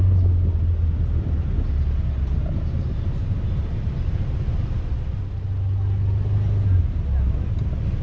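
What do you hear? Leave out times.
Steady, fluctuating low rumble of wind buffeting the microphone of a moving rider, mixed with city road traffic.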